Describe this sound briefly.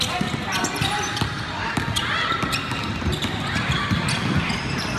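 Basketball game in a large indoor gym: the ball bouncing on the hardwood floor amid the chatter and shouts of players and spectators.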